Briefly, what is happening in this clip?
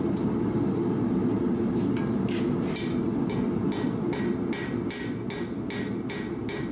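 Gas forge burner running steadily while a hammer strikes red-hot stainless steel wire on an anvil, flattening it. A few single blows.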